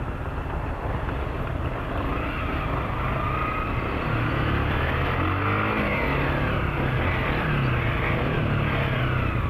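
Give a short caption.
Motorcycle engine heard from the rider's seat, accelerating through traffic.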